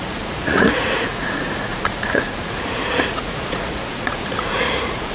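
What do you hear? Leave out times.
A person sniffling faintly a few times, with scattered sharp clicks and rustles from a handheld camera being moved about.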